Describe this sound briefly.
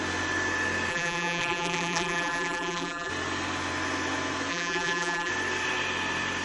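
Vintage Hoover upright vacuum cleaner running as it is pushed over carpet: a steady motor hum with a constant high whine.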